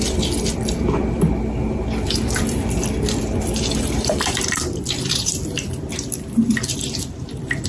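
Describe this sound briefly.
Limes squeezed by hand over a clay mortar: faint drips of juice and small squishes and clicks.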